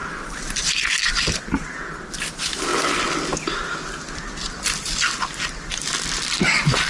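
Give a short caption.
Knife cutting the back strap off a skinned red deer carcass: faint, irregular crackling and tearing as meat and membrane are sliced and pulled away from the spine.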